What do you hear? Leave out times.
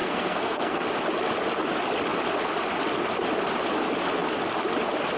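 River water rushing and splashing over and between large boulders in small cascades, a steady, even burble of running water.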